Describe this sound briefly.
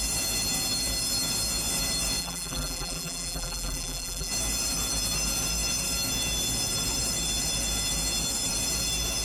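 Airbus A320 turbine whine: several steady high-pitched tones over a low rumble.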